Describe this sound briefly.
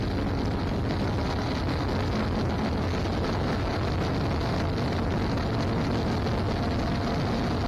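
Snowmobile engine running under way.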